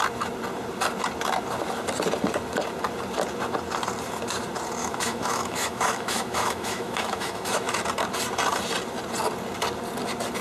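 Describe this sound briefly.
Scissors cutting stiff posterboard in irregular crisp snips and scrapes, with rustling as the sheet is handled and shifted.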